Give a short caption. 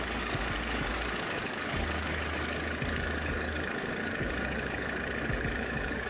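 Tata Sumo diesel engine idling steadily after a restart, its newly fitted timing belt and pulleys running uncovered. The engine runs again after the timing belt change and the fuel injection pump timing setting.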